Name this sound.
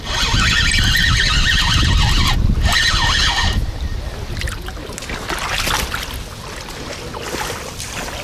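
water splashing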